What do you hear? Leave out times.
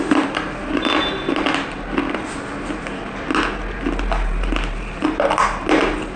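Close-up crunching and chewing of pieces of a baked clay diya, heard on a clip-on microphone.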